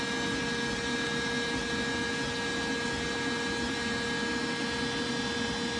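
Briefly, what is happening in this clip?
Press brake's hydraulic pump motor running steadily: a humming drone with several steady tones.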